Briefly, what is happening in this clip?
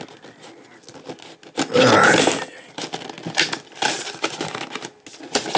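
Cardboard packaging scraping and rustling as a white cardboard box insert is worked out of its box, in irregular scrapes with small knocks and clicks.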